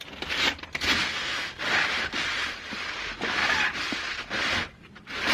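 A round chimney brush on a flexible rod scraping up and down inside a stainless steel stove pipe, scrubbing soot and creosote off the walls: a series of harsh scraping strokes, about one a second.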